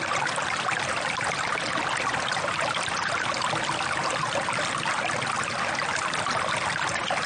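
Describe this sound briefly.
Shallow, clear stream flowing over a sandy bed and around stones: a steady trickling babble, flecked with many tiny splashes.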